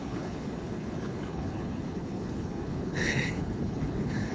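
Steady wind rumble on the microphone out over the sea. Two short high-pitched cries cut through it about three seconds in and again a second later, the first louder.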